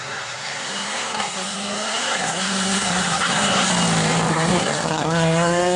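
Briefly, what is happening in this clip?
Subaru Impreza rally car's turbocharged flat-four engine revving hard and changing gear, with tyre squeal.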